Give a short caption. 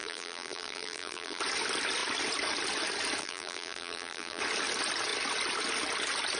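Spring water running off moss in thin streams and splashing onto wet stones in a shallow pool, a steady trickling and splashing.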